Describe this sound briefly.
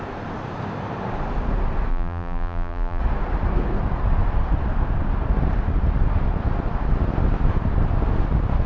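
Traffic noise and wind on a bike-mounted camera's microphone.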